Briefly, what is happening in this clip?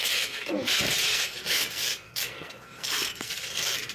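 Feet and bodies scuffing and rubbing on a trampoline's jump mat in a string of irregular rasping sweeps.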